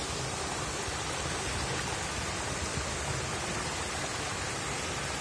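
Shallow water flowing over pebbles and spilling over low stone ledges in a small stream: a steady rushing and babbling.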